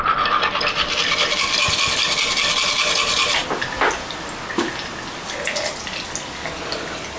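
Manual toothbrush scrubbing teeth in rapid back-and-forth strokes, stopping abruptly about three and a half seconds in. A couple of sharp knocks and a few light clicks follow as the brush is handled at the sink.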